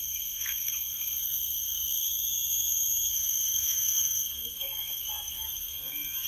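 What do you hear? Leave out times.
Forest insects droning in several steady, high-pitched bands.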